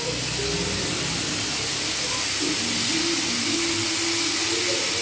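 Diced beetroot sizzling steadily in an aluminium kadai on a gas stove, a continuous frying hiss.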